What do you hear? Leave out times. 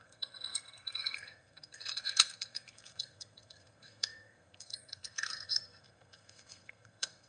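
Metal parts of a Mauser C96 pistol being handled and worked: a string of small clicks, clinks and scrapes of metal on metal.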